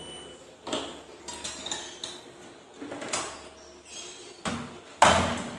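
Knocks and rattles of objects being handled, several in a row, with the loudest, heavier knock about five seconds in.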